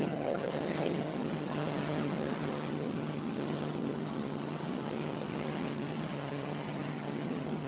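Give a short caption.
Whitewater rapid rushing around an oar raft as it runs the rapid, a steady loud noise of churning water mixed with wind on the camera microphone.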